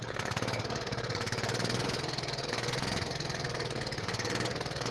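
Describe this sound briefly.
F170 4 hp single-cylinder diesel engine running with a rapid knocking beat.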